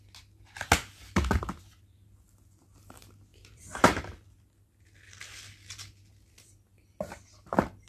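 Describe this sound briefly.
Phone-box packaging being handled: a cardboard tray and a clear plastic case pulled out and turned over. There are scattered sharp knocks and rustles.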